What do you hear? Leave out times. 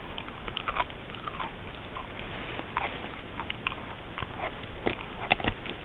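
Dachshund chewing on a piece of cartilage: faint, irregular clicks and crunches of its teeth working the gristle.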